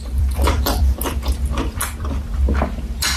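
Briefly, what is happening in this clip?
Close-miked chewing and wet mouth sounds: irregular smacking and clicking as chewy boiled beef pizzle is eaten, over a steady low hum.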